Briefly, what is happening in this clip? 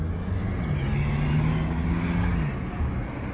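Street traffic with a car, an SUV, driving past close by.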